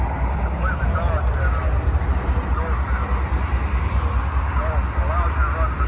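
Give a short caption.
Double-stack intermodal freight train's well cars rolling past, wheels running on the rails with a steady low rumble and a wavering squeal coming and going.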